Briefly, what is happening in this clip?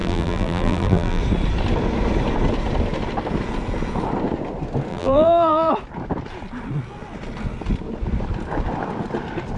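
Mountain bike rolling down a dusty dirt singletrack: tyre rumble over the ground, the bike rattling, and wind buffeting the camera's microphone.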